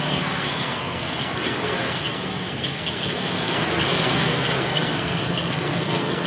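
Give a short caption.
A flock of small caged finches giving short, high chirps scattered over a steady, noisy outdoor background with a low hum.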